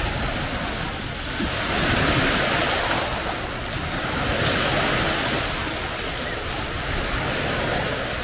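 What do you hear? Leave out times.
Small waves breaking and washing up a sandy shore.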